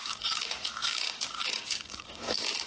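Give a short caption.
A person chewing crunchy food close to the microphone: a quick, uneven run of crisp crunches.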